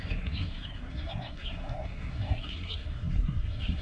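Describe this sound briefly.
Spotted doves cooing.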